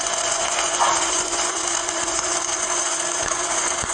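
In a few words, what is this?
welding arc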